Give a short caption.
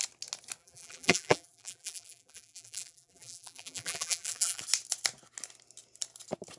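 Foil trading-card booster pack being torn open and crinkled by hand: irregular crackling and rustling with a few sharper, louder crackles.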